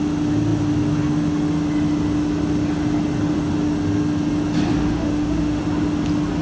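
Steady hum of a Holztek nesting CNC router's machinery running, with one strong steady tone over a constant noise, and a faint tick about four and a half seconds in.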